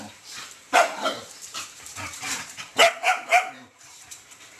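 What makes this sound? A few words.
dog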